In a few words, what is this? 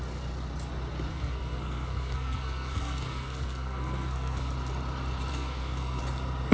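drill rifle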